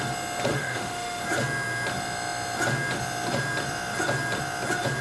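Forging press running with a hot blade set between its dies: a steady machine whine with several fixed tones over a low pulsing hum, without hammer blows.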